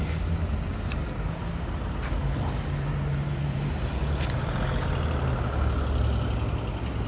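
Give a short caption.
Motor vehicle engines running in street traffic: a steady low drone with some shifts in pitch and a few faint clicks.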